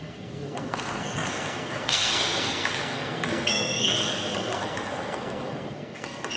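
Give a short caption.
Table tennis ball clicking off bats and the table during play, over a background of voices, with short high-pitched squeaks scattered through.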